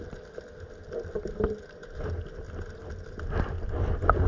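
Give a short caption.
Shallow sea water sloshing and gurgling around someone wading with a flashlight.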